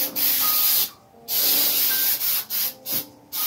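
Aerosol can of chalkboard spray paint hissing as it sprays: several short bursts, with two longer sprays of about a second each in the first half.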